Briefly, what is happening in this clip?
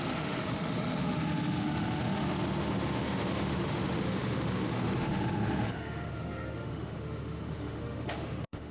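Diesel generator set running with a steady engine drone.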